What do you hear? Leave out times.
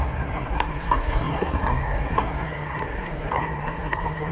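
Water lapping and ticking against a kayak hull, under the steady buzz of a small 3D-printed tricopter's electric motors.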